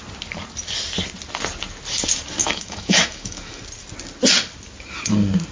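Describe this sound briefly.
Small curly-coated dog nosing into a pile of clothes and towels, making a series of short sniffs and fabric rustles.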